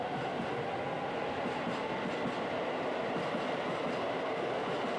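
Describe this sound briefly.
Keisei 3000-series electric train with a Toyo IGBT-VVVF inverter pulling away and accelerating.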